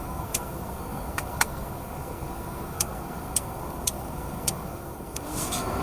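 Cabin noise of an Audi A3 Sedan with the 1.4 TFSI four-cylinder turbo petrol engine on the move: a steady low rumble of engine and road. Sharp clicks come at uneven intervals, often about half a second apart. Near the end the engine note grows louder.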